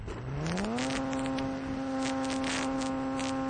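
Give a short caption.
A radio-controlled T-28 Trojan model plane's motor, heard from on board.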